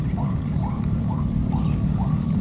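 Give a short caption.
Wildlife calling.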